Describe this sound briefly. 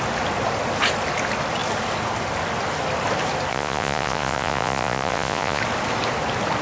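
Creek water flowing steadily past a wading angler's legs, a continuous rushing hiss, with a couple of faint clicks.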